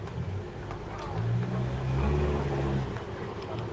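A motor vehicle's engine passing close by on the street, its low hum swelling from about a second in and fading away near the end, over the chatter and background noise of a busy street.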